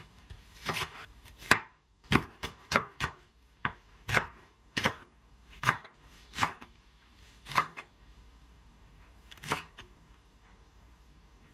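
Chef's knife chopping the white part of a Korean green onion on a wooden cutting board: more than a dozen sharp, irregular knocks of the blade through the onion onto the wood, about half a second apart at first, then sparser, with the last one near ten seconds in.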